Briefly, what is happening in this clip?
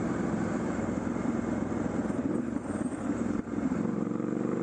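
Triumph Scrambler 1200 XE's 1200 cc parallel-twin engine pulling on the move.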